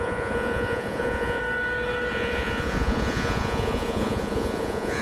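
A vehicle horn sounding one long, steady note for about three seconds, over a low rumble.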